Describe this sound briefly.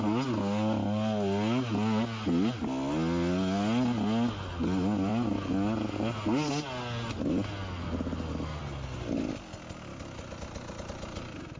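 KTM 150 XC-W two-stroke single-cylinder dirt-bike engine revving up and down on and off the throttle, its pitch rising and falling again and again.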